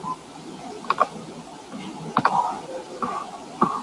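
Computer mouse clicking a few times over faint room tone: short sharp clicks in pairs, about half a second in and again, loudest, about two seconds in.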